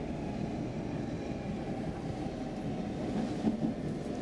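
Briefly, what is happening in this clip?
Inside a Stockholm Metro C15 car running through a tunnel: a steady rumble of wheels and traction motors.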